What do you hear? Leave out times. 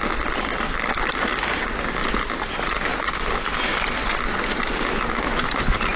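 Mountain bike rolling over rough ground: the bike rattles with many small clicks and knocks over a steady low rumble.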